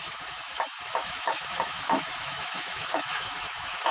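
Chopped onions, green peppers and tomato paste sizzling in oil in a stainless steel pot, with a steady hiss, while a wooden spatula stirs them, scraping and knocking against the pot about a dozen times.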